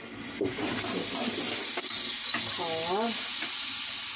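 Water spraying from a handheld shower head onto a wet rabbit's fur, a steady hiss, with a sharp knock about half a second in and a few lighter clicks.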